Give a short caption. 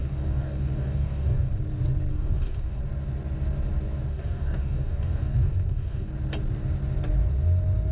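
Diesel engine of heavy logging equipment running steadily, a low rumble with a few sharp clicks scattered over it.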